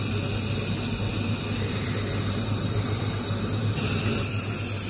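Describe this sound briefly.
A steady hiss with a low hum beneath it, broken by a handful of light clicks and knocks.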